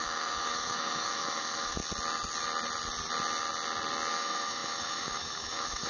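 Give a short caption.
AC TIG welding arc on an aluminium LS cylinder head, buzzing steadily as 4643 aluminium filler rod is added to build up a repair.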